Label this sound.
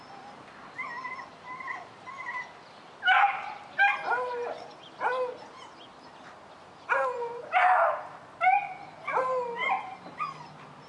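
dog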